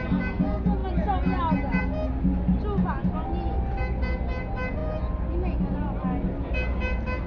National Chiang Kai-shek Memorial Hall - Square entrance
Drum, Selling ice cream sound, Binaural recordings, Sony PCM D50 + Soundman OKM II
Taipei City, Taiwan, 10 October 2013